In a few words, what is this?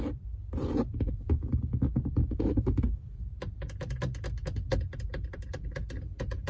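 nail scratching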